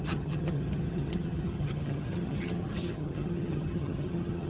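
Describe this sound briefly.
A steady low rumble of background noise.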